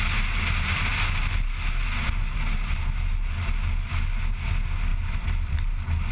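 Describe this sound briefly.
Car engine and road noise heard from inside the cabin while driving fast.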